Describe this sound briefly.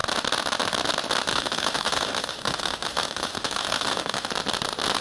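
Ground fountain firework spraying sparks: a steady loud hiss thick with rapid crackles.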